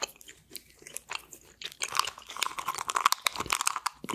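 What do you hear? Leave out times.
Close-miked gum chewing: a mouth working Ice Breakers Ice Cubes fruit punch gum, with rapid wet smacks, clicks and crunches.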